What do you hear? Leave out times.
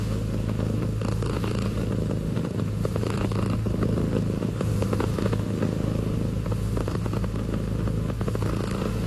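Domestic cat purring close to the microphone.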